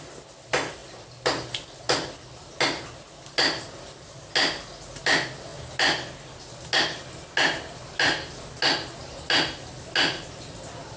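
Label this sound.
clicks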